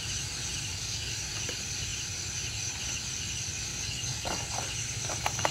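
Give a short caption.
Steady chorus of night insects such as crickets, a high shrill trill.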